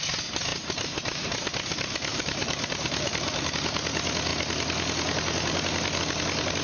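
Air-cooled aircraft engine turning its propeller, running steadily just after starting, with a fast, even train of firing pulses.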